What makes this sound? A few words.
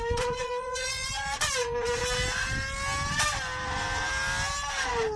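voice imitation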